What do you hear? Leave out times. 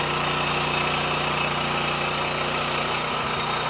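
Portable band sawmill running, its gas engine driving the band blade through a cedar log.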